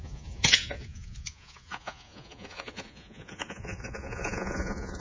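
A few light metallic clicks and taps of parts being handled in an engine bay, the sharpest about half a second in. From about three and a half seconds in there is a steady background noise.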